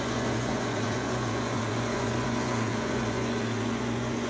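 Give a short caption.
Snowblower's gasoline engine running steadily under load while it chews through deep snow and throws it from the chute.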